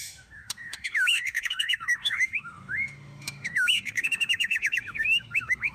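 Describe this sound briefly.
White-rumped shama singing loudly: bursts of rapid, varied whistled phrases mixed with sharp crackling clicks, separated by short pauses.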